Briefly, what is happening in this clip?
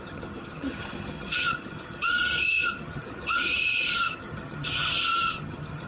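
A young child blowing a side-blown flute: about five short, breathy notes at nearly the same pitch, with a lot of breath hiss around them. They are uneven beginner's notes with gaps between them.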